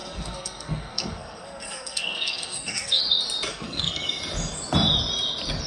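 Small birds chirping and calling in quick, overlapping phrases, most likely the birdsong of a cat-entertainment video playing through an Amazon Echo Show's speaker. A couple of soft knocks come midway.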